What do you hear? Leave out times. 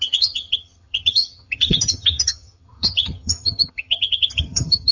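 European goldfinch calling.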